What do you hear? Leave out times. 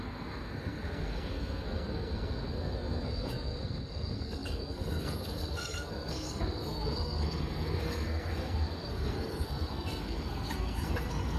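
Melbourne E-class trams taking curved track: a steady high wheel squeal over the rumble and clatter of the tram passing.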